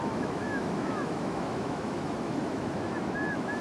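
Steady rushing of fountain jets spraying into their basins, with faint voices of people in the distance.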